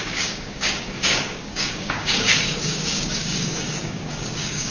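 Chalk scraping on a blackboard, faint: a few short strokes, then a longer run of scratching in the middle.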